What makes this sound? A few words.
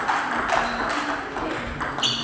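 table tennis ball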